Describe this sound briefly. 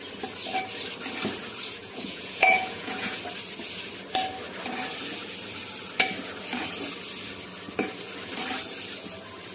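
A steel spoon stirring and scraping chopped vegetables sautéing in a pressure cooker pot, with irregular clinks of the spoon against the pot's rim and sides over a steady sizzle.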